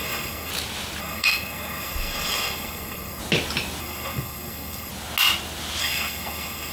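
Three sharp clicks of chopsticks and a small ceramic dish being handled, about two seconds apart, with the loudest near the end. Faint soft rustles lie between them as chopped green onion is scraped out of the dish.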